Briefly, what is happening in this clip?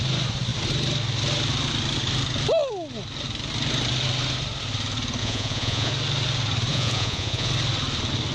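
Honda Rancher 420 ATV's single-cylinder engine running steadily as the quad rides a muddy trail.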